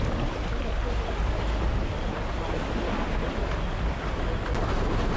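Small boat under way: a steady low engine drone under the rush of water and wind buffeting the microphone, growing louder about four and a half seconds in.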